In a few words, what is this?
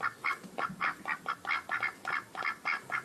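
duck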